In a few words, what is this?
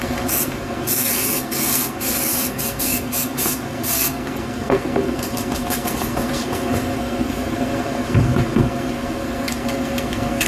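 spray can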